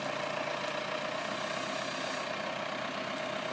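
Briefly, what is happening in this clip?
Valtra 6200 tractor's diesel engine running steadily under light load while it powers the crane hydraulics of a Hypro 555 harvester head.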